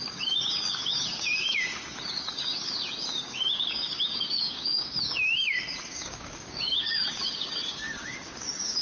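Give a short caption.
Birds chirping and singing, a dense run of short overlapping calls, many sliding down in pitch, over a faint steady hiss.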